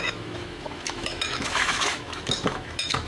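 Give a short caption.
Metal spoon and fork clinking and scraping against a glass bowl in sharp, irregular clicks, with chewing.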